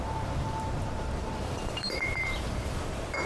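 A glass bottle clinks twice, sharply and with a brief ring, about halfway through and again near the end, over a low steady outdoor rumble.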